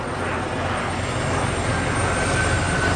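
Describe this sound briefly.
Sukhoi Su-27 fighter's twin AL-31F afterburning turbofan engines, heard from the ground as the jet flies display manoeuvres overhead: a steady, loud jet roar.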